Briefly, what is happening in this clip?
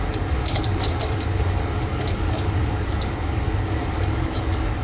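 A few light metallic clicks and taps as a small metal throttle-linkage bracket is handled and positioned in a steel bench vise, over a steady low hum.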